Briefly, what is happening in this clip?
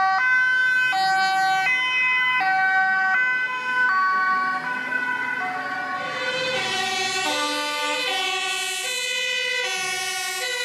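Dutch emergency-vehicle two-tone (hi-lo) sirens alternating steadily as an ambulance drives past on a priority run.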